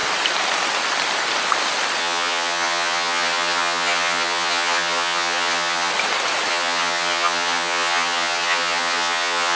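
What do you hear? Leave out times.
Heavy rain falling steadily, a dense even hiss with scattered sharper drop impacts.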